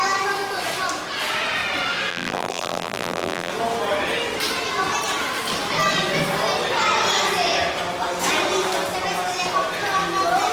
Soundscapes > Indoors
6 - Crianças conversando e brincando na escola - Kids talking and playing on school (brazilian portuguese)
Áudio gravado no Colégio Objetivo de Botafogo, na cidade do Rio de Janeiro (Rua Álvaro Ramos, n° 441) no dia 6 de outubro de 2022. Gravação originalmente feita para o documentário "Amaro: O Colégio da Memória", sobre o vizinho Colégio Santo Amaro, que fechou durante a pandemia. Crianças brincando e conversando, relativamente perto do microfone. Vozes de adultos (inspetores) aparecem ocasionalmente e há uma faxineira varrendo o chão. No final, falo que foi gravado no lugar onde as crianças estavam lanchando, onde havia poucas delas, a maioria já tinha subido para jogar futebol e brincar no parquinho. Foi utilizado o gravador Zoom H1N. // Audio recorded at the Objetivo School in the Botafogo neighborhood, in Rio de Janeiro, on the october 6th, 2022. Recording originally made for the brazilian documentary feature film "Amaro: The School in Our Memory", which tells the story of the Santo Amaro School, also located in Botafogo, but closed during the pandemic.
brasil, brasileiros, brazil, brazilians, broom, child, children, escola, infantil, kid, kids, kindergarten, patio, playground, playing, portugues, portuguese, school, shcool-yard, voices, vozerio, zoomh1n